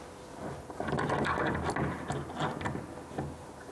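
An adjustable spanner clicking and rattling against a steel support bolt as gloved hands fit it and turn the bolt to tighten it into its wall plug. A quick run of small clicks begins about a second in and thins out toward the end.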